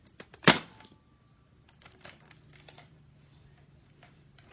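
A Nerf Shockwave spring-powered drum blaster firing a dart: one sharp snap less than a second in, followed by faint plastic clicks and handling.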